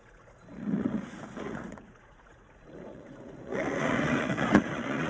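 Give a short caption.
Electric drive of a 1/10-scale RC crawler (MST CFX chassis, RC4WD 20T motor) whining as it drives, its pitch rising and falling with the throttle.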